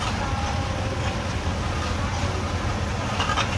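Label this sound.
tractor engine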